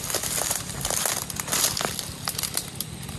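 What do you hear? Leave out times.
Blackberry bramble leaves and twigs rustling and crackling as berries are picked off by hand.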